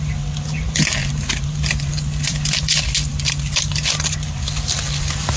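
Dry leaf litter crackling and clicking in short sharp snaps, a dozen or so between about a half and four seconds in, over a low steady hum.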